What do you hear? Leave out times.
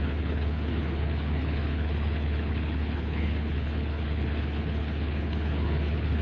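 Steady road noise inside a car driving on a rain-soaked highway: a deep, constant engine and tyre hum with the hiss of tyres on wet pavement.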